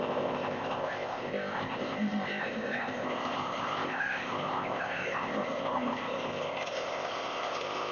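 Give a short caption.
Portable fire-pump engine running hard as it drives water through the hoses, its pitch shifting up and down several times, with voices shouting over it.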